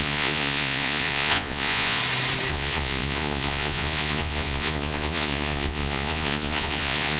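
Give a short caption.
Rear-load garbage truck's packing cycle: the diesel engine runs under hydraulic load while the packer panel grinds and crushes recyclables in the hopper.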